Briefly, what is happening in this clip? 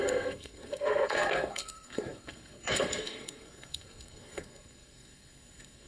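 A heavy ceramic bowl is handled and shifted on a wooden board, with scrapes and knocks.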